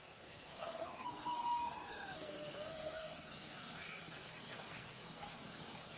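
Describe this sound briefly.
Steady, high-pitched chorus of insects shrilling without a break.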